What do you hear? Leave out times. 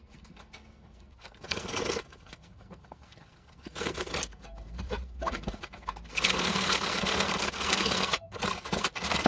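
Handling noise of pallet-wood boards and tools on a workbench: scattered clicks, knocks and scrapes.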